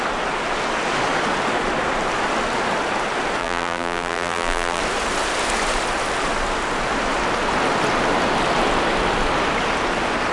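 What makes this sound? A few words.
frying steak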